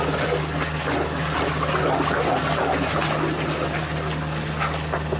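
Liquid trickling and sloshing in a large steaming wok of oil-tea broth, over a steady low hum with scattered faint clicks.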